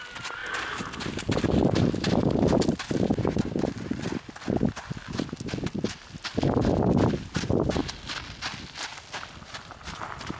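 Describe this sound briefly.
Hoofbeats of a buckskin American Quarter Horse gelding trotting and loping under a rider on packed dirt and gravel, a quick run of strikes with two louder stretches of heavier low thudding. The horse has a stifle problem in its right hind leg and is being ridden to loosen it up.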